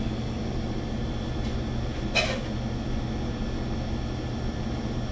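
Steady low hum of running kitchen machinery, with two brief sounds standing out, one near the middle and one near the end.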